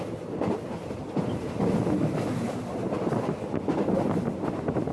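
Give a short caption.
Train rolling along the track, heard from aboard: a steady rumble of wheels on rails with frequent irregular clacks.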